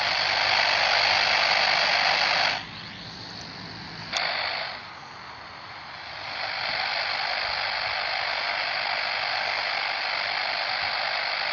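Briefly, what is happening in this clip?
Steady hiss of static from an airband radio receiver tuned to air traffic control between transmissions.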